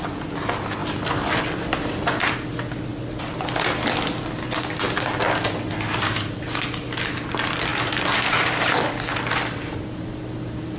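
Irregular crinkling and rustling with light, crisp taps, from hands handling things while making a roll cake.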